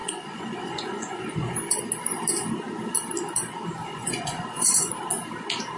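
Fingers smearing thick, wet masala paste onto katla fish steaks on a plate: faint, irregular sticky clicks and smacks, with a louder cluster about five seconds in.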